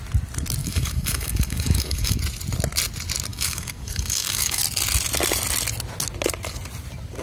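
Plastic snack packet being torn open and crinkled in the hands, in a run of short rustles and rips, with a sharp crackle about two-thirds of the way through.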